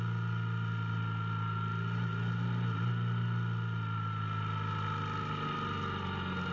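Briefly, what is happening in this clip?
Motorcycle engine running while riding, its note rising and falling several times as the throttle opens and closes.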